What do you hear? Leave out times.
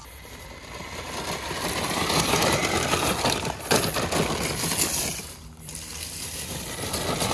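Small RC crawler trucks' electric motors and gearboxes whirring as they crawl over rough trail ground, with tyre and chassis scraping.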